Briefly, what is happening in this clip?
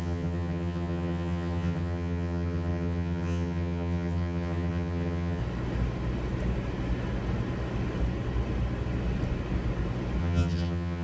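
Motor vehicle running, heard from inside while driving.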